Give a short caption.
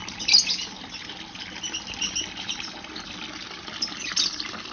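Lovebirds chirping in a colony aviary.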